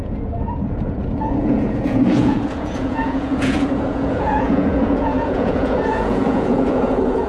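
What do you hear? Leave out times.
Amtrak passenger train running on the rails, heard from inside a passenger car.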